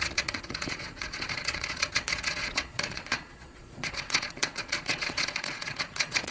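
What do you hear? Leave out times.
Pet rats licking at the metal sipper spout of a cage water bottle: a fast, irregular run of small clicks and ticks.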